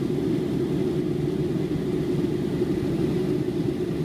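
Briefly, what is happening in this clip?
Steady drone of a Boeing 757-200's engines and airflow heard inside the passenger cabin, a low, even rumble that does not change.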